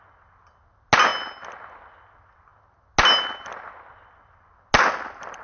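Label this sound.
revolver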